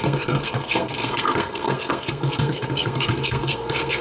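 Fork mashing and beating banana and egg in a bowl: quick, irregular clicking and scraping of the fork against the bowl, with a few sharper clinks around a second and a half to two seconds in. A steady hum runs underneath.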